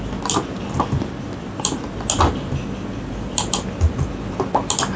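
Computer keyboard keys tapped in faint, irregular clicks, some in quick pairs, as lines of code are deleted.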